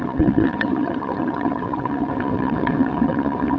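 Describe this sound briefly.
Underwater sound of snuba divers breathing through hose-fed regulators.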